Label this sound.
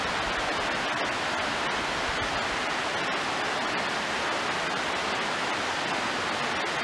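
ambient noise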